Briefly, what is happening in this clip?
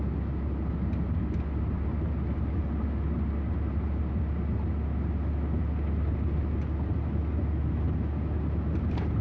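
Steady road and engine noise inside a moving car's cabin at highway speed: an even low drone of tyres and engine.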